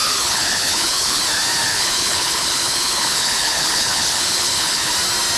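Whoop FPV drone's tiny brushless motors and ducted propellers whining loudly in flight, the pitch wavering up and down with the throttle.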